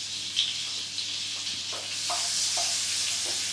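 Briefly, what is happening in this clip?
Butter melting and sizzling in hot oil in a nonstick frying pan, the sizzle building and growing louder.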